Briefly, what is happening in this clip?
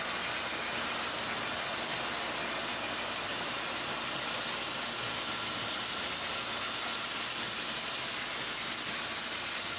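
Gilbert HO model steam locomotives and freight cars running on the layout track.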